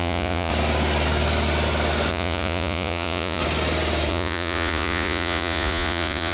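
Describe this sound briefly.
Sonalika DI 750 tractor's diesel engine running steadily under heavy load as it drags a disc harrow through soil, a constant low labouring drone; the thick black exhaust smoke marks it working flat out.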